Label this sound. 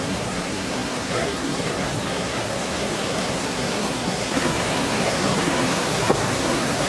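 waterfall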